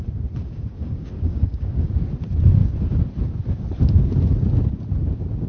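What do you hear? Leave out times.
Strong wind buffeting the microphone.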